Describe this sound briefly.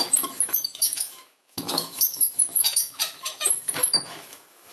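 Steel hand roller pressed back and forth along a webbing strap on a plastic cutting board, its rolling broken by many short, high squeaky chirps.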